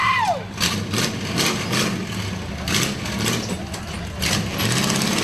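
Engine of a Chevrolet S-10-bodied rock buggy running at low revs as it crawls up a muddy rock ledge, the revs wavering slightly. A short high falling call sounds near the start.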